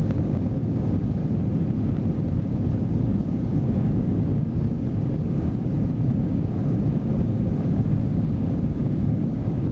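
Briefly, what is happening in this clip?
Steady cabin noise inside an Airbus A321 in flight during the climb after takeoff: a loud, even rumble of the jet engines and airflow, deepest in the low end, with a faint steady hum.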